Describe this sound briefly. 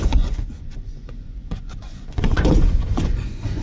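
Plastic knocks, rattles and rubbing as the heater and evaporator housing under the dashboard is tugged and worked loose.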